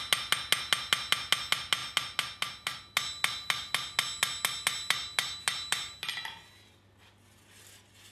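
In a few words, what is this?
hammer on anvil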